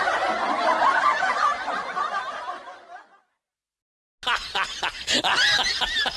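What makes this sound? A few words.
laughter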